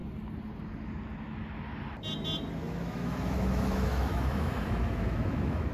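Road traffic on a city street, with a vehicle growing louder as it passes in the second half, and a short high beep about one and a half seconds in.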